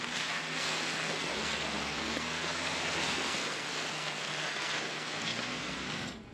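Jeep creeping along an off-road trail, heard close by the front wheel: the engine runs low under a loud, steady rushing hiss of the tyre rolling through wet grass and mud. The sound cuts off sharply about five and a half seconds in.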